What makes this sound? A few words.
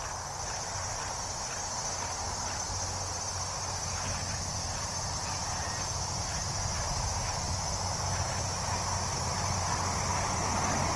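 insects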